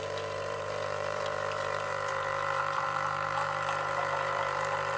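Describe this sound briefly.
Nescafé Dolce Gusto pod machine's pump buzzing steadily while it brews a milk pod, a thin stream pouring into a mug.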